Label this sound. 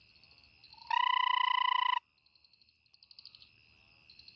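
frog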